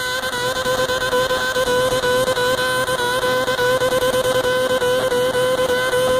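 Modified pulling garden tractor's engine running loud at high, steady revs under full load as it drags a weight-transfer sled down the track.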